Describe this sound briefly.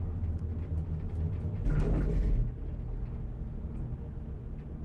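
Gondola cabin running along its haul rope, a steady mechanical hum with low droning tones.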